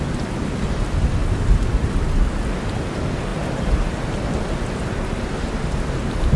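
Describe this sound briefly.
Low, gusting rumble of wind buffeting and handling noise on a GoPro action camera's microphone as its wearer walks a rocky trail.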